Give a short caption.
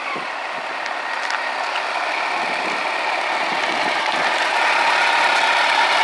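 Kawasaki Versys 1000 LT's inline-four engine as the motorcycle rides toward the microphone.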